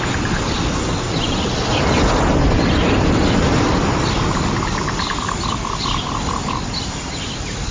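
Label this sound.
ocean waves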